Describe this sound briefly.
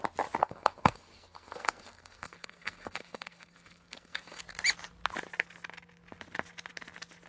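Screwdriver prying heavy-duty metal staples out of a corrugated cardboard box: an irregular run of sharp clicks and scrapes with cardboard crinkling and tearing.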